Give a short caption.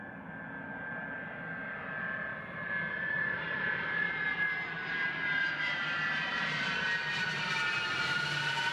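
Lockheed C-5 Galaxy's four turbofan engines on a low approach with the landing gear down, growing steadily from faint to very loud, a high whine over the rumble.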